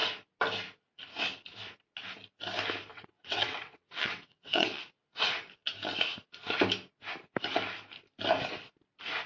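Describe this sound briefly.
A hand mixing a dry, crumbly filling of roasted mawa, coconut, sugar and nuts in a steel bowl.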